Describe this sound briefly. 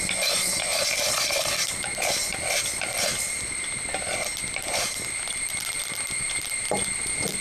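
Fenugreek and mustard seeds dry-roasting in a metal kadai, stirred with a flat spatula: a dense rattle and scrape of seeds and spatula against the pan.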